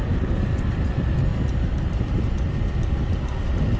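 Motor scooter riding along: steady engine and road noise under a heavy, unbroken rumble of wind on the microphone.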